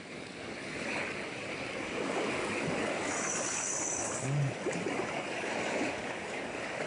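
Sea waves washing up a beach: a steady rushing noise, with a short high-pitched tone about halfway through.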